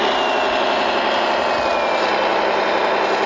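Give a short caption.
1/14-scale RC construction machine running: a steady engine-like hum with a higher motor whine that rises and falls several times.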